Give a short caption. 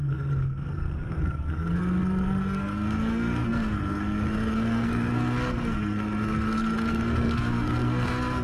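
Rally car engine running hard, heard from inside the cabin.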